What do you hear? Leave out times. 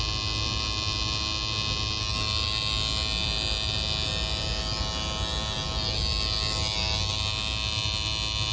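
Pen-style rotary tattoo machine buzzing steadily as the needle works ink into skin.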